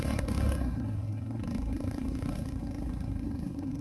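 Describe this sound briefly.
ATV engine running under load as it tows a moose carcass through mud, the engine note swelling and easing off several times.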